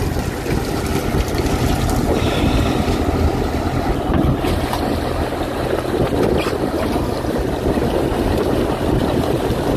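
Steady low rumble aboard a fishing boat with wind on the microphone, and a single sharp knock about four seconds in.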